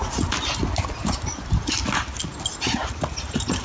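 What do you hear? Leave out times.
Dalmatian puppy's paws thudding and scuffing on grass as it bounds about, making a run of irregular quick thumps and clicks.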